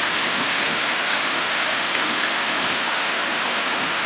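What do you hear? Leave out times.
Steady rush of water, streaming and dripping off a rock ledge into the river, and moving river water.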